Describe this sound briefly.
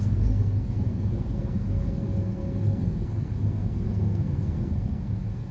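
Electric train running on the line, heard from the driver's cab: a steady low rumble of wheels on rail with a steady whine from the drive, which fades for a stretch and returns.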